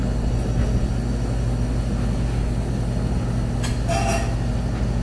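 Samsung RF28K9380SR refrigerator compressor running with a steady low hum, while the system, low on refrigerant, is being charged with R-134a through the low side. A brief scraping noise about three and a half seconds in.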